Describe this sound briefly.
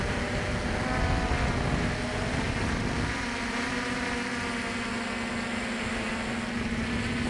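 Electric motors and propellers of an FPV drone humming steadily, heard through the onboard camera.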